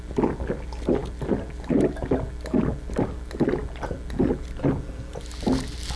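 Gulping swallows as two people drain glasses of drink, a regular run of about two to three gulps a second.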